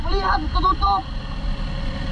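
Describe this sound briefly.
A motor running steadily, a low drone with a steady hum over it.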